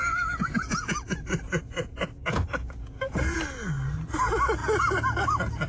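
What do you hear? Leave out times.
Laughter and wordless vocal exclaiming from people inside a vehicle's cabin, heard in several bouts over the low steady rumble of the idling engine.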